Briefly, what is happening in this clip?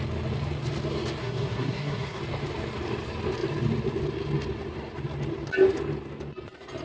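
Pork pieces sizzling and crackling in oil in a pan, over a steady low hum.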